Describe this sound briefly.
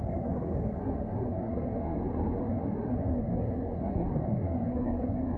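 Motorcycle engine pulling under acceleration over wind rush, muffled on the bike-mounted camera.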